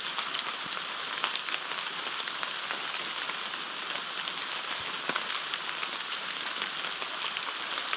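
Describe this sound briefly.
Steady rain pattering on forest foliage: an even hiss dotted with many small drop clicks.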